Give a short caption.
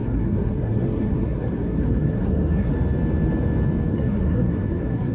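Jet airliner cabin noise heard over the wing: the engines run with a steady low rumble and a steady whine as the plane taxis onto the runway.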